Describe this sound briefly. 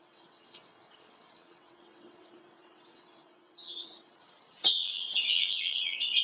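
European robin singing.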